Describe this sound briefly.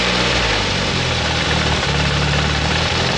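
Turbocharged Nissan GA16DE 1.6-litre twin-cam 16-valve four-cylinder idling, its speed rising and falling a few times. It is running on a new speed-density setup with the MAF sensor deleted and not yet tuned, and has an idle problem that the owner thinks may be a vacuum leak, though he is not sure.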